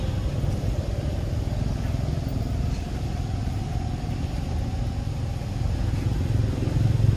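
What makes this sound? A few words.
background rumble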